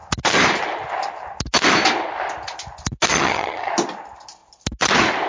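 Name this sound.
gunshot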